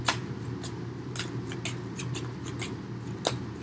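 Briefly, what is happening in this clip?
Tarot cards being shuffled by hand.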